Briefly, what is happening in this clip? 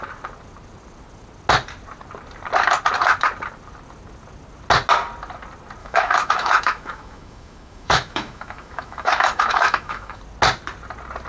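Well MB4410A spring-powered airsoft sniper rifle shot over and over.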